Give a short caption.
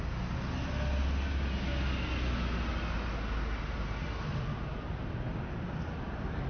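City road traffic.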